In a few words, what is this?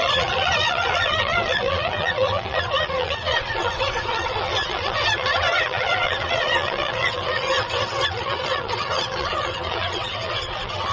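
seabird colony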